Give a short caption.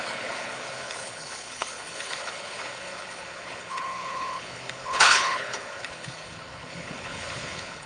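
JCB 542-70 Agri Xtra telehandler's diesel engine running and changing pitch as it handles big square straw bales.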